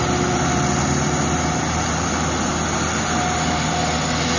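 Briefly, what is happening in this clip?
Diesel engines of a Caterpillar E120B excavator and a six-wheel dump truck running steadily while the excavator digs and loads soil.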